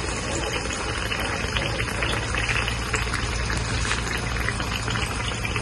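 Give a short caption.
Hot oil sizzling and crackling faintly around a dough ball deep-frying in a small pan, with many small pops throughout.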